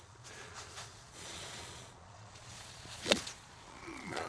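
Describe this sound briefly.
Golf club striking through wet bunker sand on a bunker shot.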